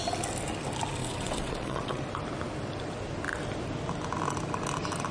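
Thick blended coffee mixture pouring slowly from a blender cup into a glass jar over ice, faint, with a few soft clicks and ticks.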